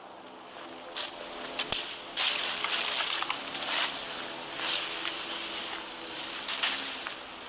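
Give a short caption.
Footsteps crunching through dry fallen leaves.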